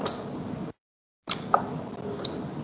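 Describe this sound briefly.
Scattered single clicks of a computer mouse and keyboard, about eight or nine sharp, quiet clicks at irregular spacing, with faint room noise between.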